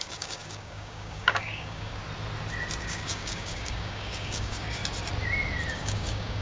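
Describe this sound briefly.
Garlic grated on a flat metal hand grater over a ceramic plate: short runs of scraping strokes, with many short high chirps throughout and a low steady hum in the background.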